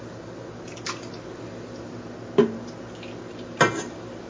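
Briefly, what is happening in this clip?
Metal ladle and spoon clinking against a ceramic bowl and a steel pot while serving soup, with soft wet sounds of the soup: four short clinks, the last two loudest.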